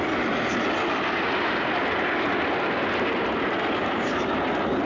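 Formation of Aermacchi MB-339 PAN jet trainers flying overhead, their Rolls-Royce Viper turbojets making a steady, loud rushing jet noise.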